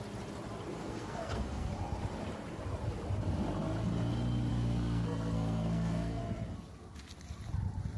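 A small boat's engine running as the boat passes across the water. Its steady hum swells to its loudest in the middle and fades away near the end.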